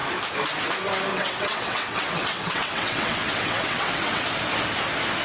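Wooden hand looms clacking in a quick, even rhythm of several knocks a second, with a short high ping on some strokes, until they stop about halfway through. After that only an even hiss remains.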